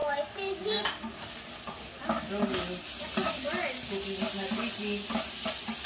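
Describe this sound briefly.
Chopped vegetables sizzling in oil in a non-stick wok.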